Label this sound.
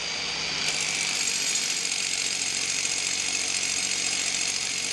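power tool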